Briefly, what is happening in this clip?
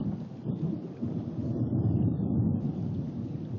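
A long roll of thunder over steady rain.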